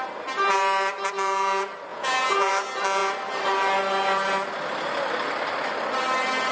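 Truck air horns sounding in several long, steady blasts as heavy trucks roll past, with a rush of engine and tyre noise between the blasts.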